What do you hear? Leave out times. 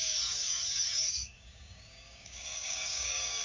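Small high-speed handheld electric tool whining up to speed and running loud with a wavering, loaded sound.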